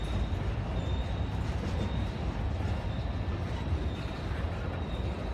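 Freight cars of a slow-moving CSX manifest train, tank cars and covered hoppers, rolling past with a steady rumble of steel wheels on the rails.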